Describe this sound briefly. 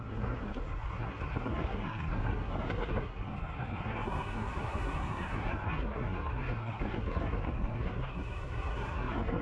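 Wind rushing steadily over the microphone of an electric scooter riding along an asphalt road.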